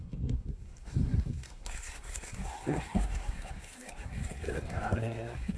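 A hooked green sunfish splashing at the lake surface while it is reeled toward the boat, over wind rumbling on the microphone, with short excited calls from the anglers.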